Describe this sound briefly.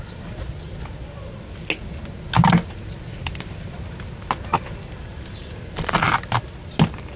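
Scattered sharp clicks and taps with some soft rustling, from lengths of braided cable being handled and laid down on a rubber mat.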